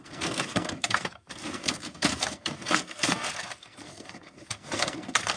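Plastic Hot Wheels playset pieces clattering and a cardboard box rustling as the parts are tipped and pulled out of the box, in irregular bursts of knocks and scrapes.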